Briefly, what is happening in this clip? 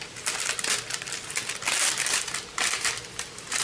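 Plastic packaging crinkling, with many irregular small clicks and rustles, as spilled diamond painting drills are gathered up by hand.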